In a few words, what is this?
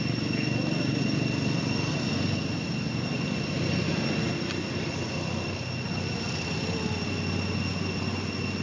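engine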